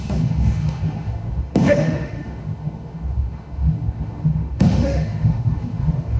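Aikido falls on the dojo mat: two sharp slaps of a body landing on the mat, about three seconds apart, each with a short ring, over a steady low rumble.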